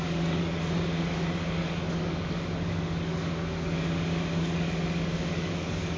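Steady low hum with an even hiss over it while a pan of oil, spices and vinegar simmers on a gas stove; the sound cuts off suddenly about a second before the end.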